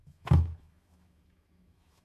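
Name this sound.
cordless drill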